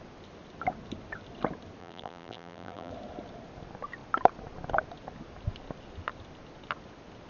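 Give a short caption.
Scattered sharp clicks and knocks heard underwater, from a spearfisher's speargun and gear being handled while diving.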